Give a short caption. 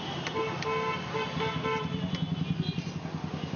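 Street traffic: engines running steadily with vehicle horns honking repeatedly.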